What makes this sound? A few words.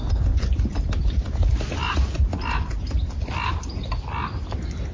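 crow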